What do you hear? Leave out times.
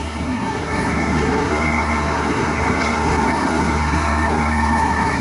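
A China Railway HXD3C electric locomotive and its passenger coaches approaching and rolling past on station tracks as the train arrives.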